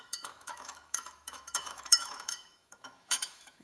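Metal teaspoon stirring dirt into water in a drinking glass, clinking irregularly against the glass, which rings briefly after the strikes. The strikes pause for a moment before one last clink near the end.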